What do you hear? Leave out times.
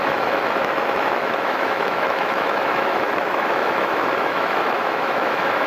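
Skywalker v6 FPV plane's 910kv brushless electric motor and propeller running at a steady cruise, heard through the onboard camera's microphone as a loud, even rush of airflow with a faint steady motor whine.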